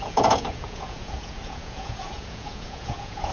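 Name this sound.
knocks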